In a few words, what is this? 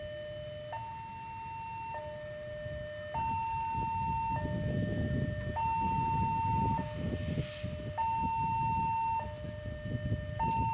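level crossing alarm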